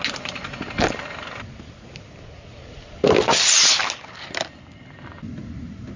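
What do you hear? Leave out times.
A car tyre rolling over objects on asphalt and crushing them: a hard plastic case cracking and snapping, and a carton of orange juice being squashed and bursting. The crushing comes in four bouts of sharp cracking and crunching.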